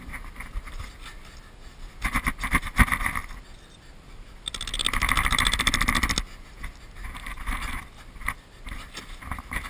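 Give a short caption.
Crunching and scraping in snow as a lavvu's bottom edge is pegged down by hand.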